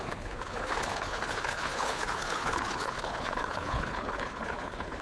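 Battery-electric go-kart driving over gravel-strewn asphalt, its tyres crackling over the loose stones.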